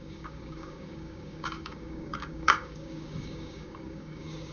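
A few faint, sharp clicks and taps of a small screwdriver and plastic parts as the two dust-cover screws of an RC truck are driven in. The sharpest click comes a little past halfway, over a steady low hum.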